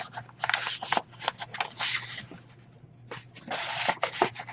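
Paper rustling and flicking as the pages and tags of a handmade paper junk journal are handled and turned, with a brief lull a little before the middle.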